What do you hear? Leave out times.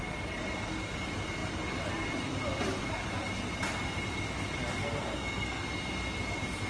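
Air hoses bubbling water hard in live-fish holding tubs, a steady churning that keeps the fish oxygenated.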